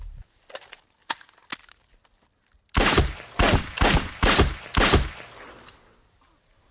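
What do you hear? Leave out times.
Gunfire: a few scattered shots.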